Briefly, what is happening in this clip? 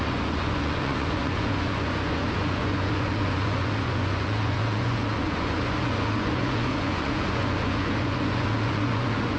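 TVS Apache 200's single-cylinder engine running at a steady cruise, with an even rush of wind and road noise inside a road tunnel.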